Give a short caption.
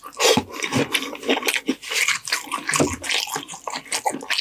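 Close-miked wet chewing and crunching of buttery boiled seafood, with crab and shrimp shells being pulled apart by hand.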